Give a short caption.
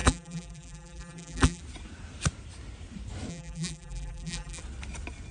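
Flat hoof-paring knife shearing through a donkey's overgrown hoof horn held on a wooden block.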